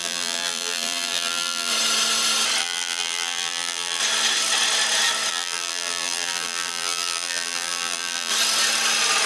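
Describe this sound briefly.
Bandsaw running with its blade cutting through a thick softwood board: a steady sawing sound over a low motor hum.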